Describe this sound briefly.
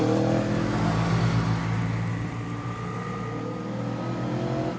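Sport motorcycles, among them a Ducati 1098S, passing one after another through a bend.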